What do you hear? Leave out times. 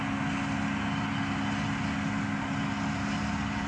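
Engine of a self-propelled windrower running steadily under load as it mows guinea grass, a constant low hum that fades gradually as the machine moves away.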